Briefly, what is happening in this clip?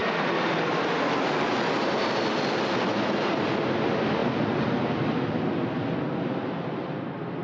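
Boeing 757-200's two Rolls-Royce RB211 turbofans at takeoff thrust as the jet climbs out overhead.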